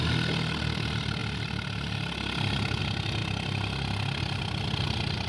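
Diesel engines of two Swaraj tractors, a 963 FE and an 855 FE, running together with a steady low rumble, chained back to back for a tug-of-war pull.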